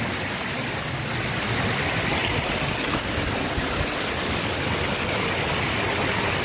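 Muddy floodwater rushing along paths and between graves, a steady rushing wash.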